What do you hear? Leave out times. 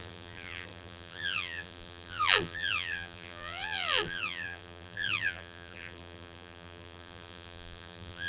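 Cow elk mews and chirps: about twenty short, high calls, each sliding down in pitch, coming singly and in quick runs of two or three.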